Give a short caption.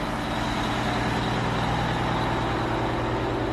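Heavy military HET tractor truck's diesel engine idling steadily.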